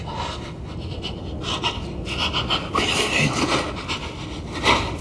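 A distressed person panting and gasping in ragged breaths, with short whimpering cries between them.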